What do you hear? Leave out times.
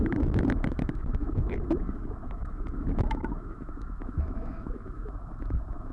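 Muffled water noise picked up by a camera held under the sea surface.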